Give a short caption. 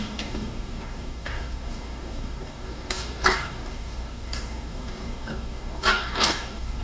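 Small metal clicks and taps of washers and nylon lock nuts being set onto the bolts of a propeller hub and started on the threads by hand: scattered, irregular clicks, a few louder ones.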